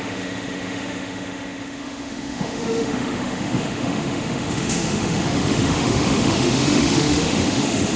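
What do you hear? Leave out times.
Steady drone of an idling diesel train engine.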